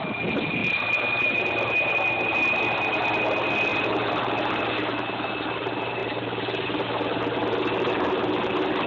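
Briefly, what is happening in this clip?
Sikorsky S-64 Skycrane twin-turbine heavy-lift helicopter flying in low overhead: a steady high turbine whine over the dense rotor and engine noise, growing louder as it comes nearer.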